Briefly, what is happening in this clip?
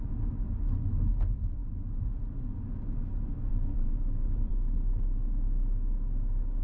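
Steady low rumble of a car driving, heard from on board, with a faint steady whine running through it and a few faint ticks.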